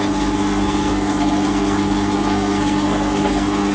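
Small aquarium return pump running with a steady, unchanging hum and circulating water.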